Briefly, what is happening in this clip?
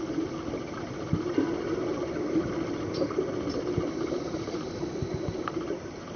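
Underwater ambience of scuba divers: a steady hiss of regulator breathing and rising exhaust bubbles.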